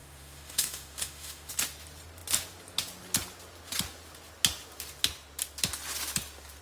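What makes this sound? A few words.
knocks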